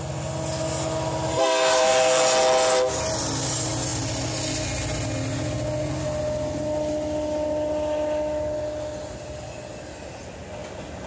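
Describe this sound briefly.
Union Pacific diesel freight locomotives sound the horn in the grade-crossing pattern (long, long, short, long) as they approach, over a rumble that grows steadily louder.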